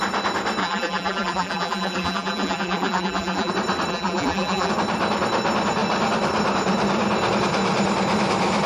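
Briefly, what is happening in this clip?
GWR Manor-class 4-6-0 steam locomotive approaching under steam.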